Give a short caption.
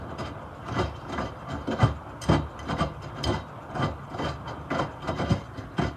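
Miele W2573 front-loading washing machine tumbling a load of wet microfibre cloths in its prewash: the drum turning, the cloths sloshing and dropping with irregular soft thuds and clicks.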